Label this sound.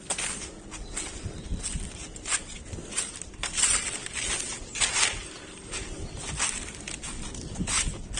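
footsteps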